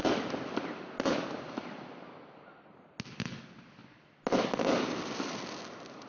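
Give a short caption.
Consumer firework cakes (multi-shot batteries) firing shot after shot.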